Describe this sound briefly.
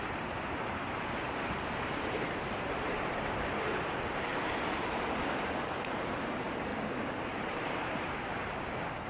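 Steady rush of water washing and wind, with no distinct engine note.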